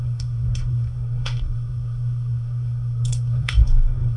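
Computer mouse clicks, a handful of light separate clicks with a small cluster near the end, over a steady low electrical hum.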